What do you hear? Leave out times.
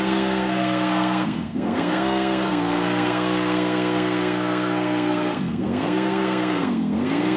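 Can-Am ATV engine revving hard while churning through deep mud.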